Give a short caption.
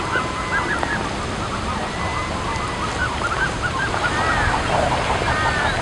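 Common eider hens and ducklings calling.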